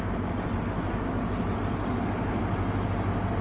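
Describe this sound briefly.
High Speed Train's class 43 diesel power car drawing slowly into the platform and coming to a stand, its engine giving a steady drone over the rumble of the train.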